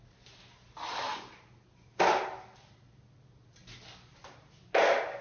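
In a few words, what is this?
drywall knife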